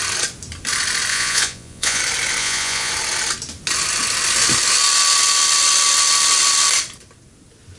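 An 8mm movie camera's clockwork mechanism whirring as it runs, in several short runs with brief stops between them. The last and longest run is louder, with a steady thin whine, and cuts off sharply about six and a half seconds in.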